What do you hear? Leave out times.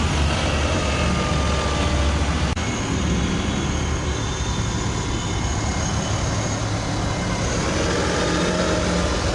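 Nissan Micra Active's 1.2-litre three-cylinder petrol engine running steadily at idle, heard close up with the bonnet open.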